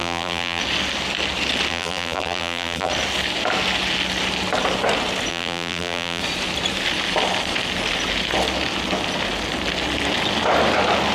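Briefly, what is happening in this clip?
A bicycle rolling along a path.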